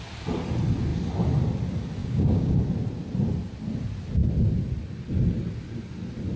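Rolling thunder: a low rumble that starts about half a second in and swells several times, loudest about halfway through, then dies away near the end.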